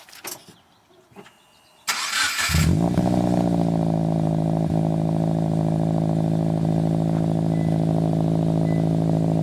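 A 2017 Subaru Impreza's 2.0-litre flat-four, breathing through a newly installed Nameless aftermarket exhaust, is cranked by the starter for about half a second and catches about two and a half seconds in. The engine note rises briefly, then settles into a loud, steady idle, heard right at the tailpipe.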